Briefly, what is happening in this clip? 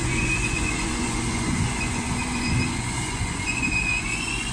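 Irish Rail 22000 Class InterCity railcar, a diesel multiple unit, running slowly past along the platform: a steady drone from its underfloor diesel engines.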